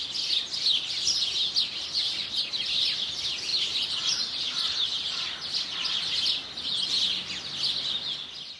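Small songbirds chirping and twittering together in a dense chorus of quick, high chirps, which cuts off suddenly near the end.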